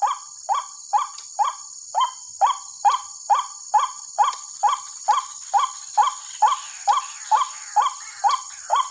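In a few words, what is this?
bird call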